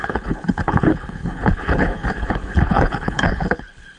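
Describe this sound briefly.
Irregular clicks, knocks and scraping close to the microphone, over a low rumble.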